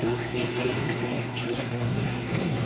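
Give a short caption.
Aquarium filtration water trickling and dripping over a steady low hum.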